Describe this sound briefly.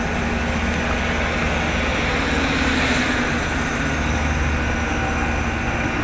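Homemade 550-size quadcopter's electric motors and propellers whirring steadily at a distance, over a steady hiss.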